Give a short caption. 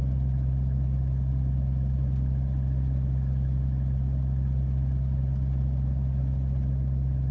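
Inline-six engine of a 1982 Ford F150 droning steadily at an even cruising speed, heard from inside the cab.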